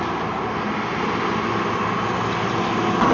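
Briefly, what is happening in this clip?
Road traffic noise.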